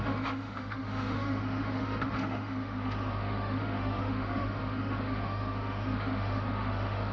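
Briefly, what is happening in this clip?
ACE backhoe loader's diesel engine running steadily under load, heard from the operator's cab, with a few sharp clanks from the digging arm and bucket.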